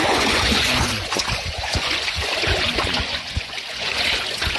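River water running, a steady rushing hiss, with a few light knocks and splashes.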